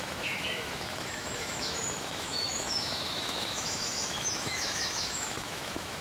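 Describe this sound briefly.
Birds chirping in scattered groups of two or three short calls over a steady hiss like rain.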